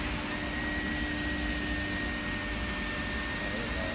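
S8 SK12V9 CNC nesting router running smoothly: a steady whir with a low hum. A thin high whine joins about half a second in and stops near the end.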